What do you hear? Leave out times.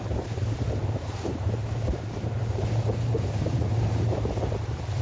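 Wind buffeting the microphone over choppy sea water, with a steady low hum underneath and scattered small knocks and slaps.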